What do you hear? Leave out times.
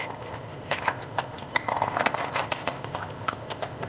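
Irregular rustling and crinkling of paper, cardboard and plastic packaging being handled, with a few light knocks, over a faint steady hum.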